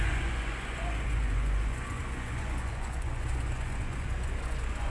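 Steady low rumble with a hiss from a gas stove burner's flame under an aluminium wok of heating cooking oil. The rumble shifts slightly about two seconds in.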